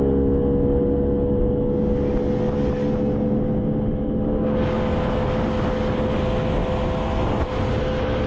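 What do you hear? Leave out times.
A small boat's motor running as the boat travels.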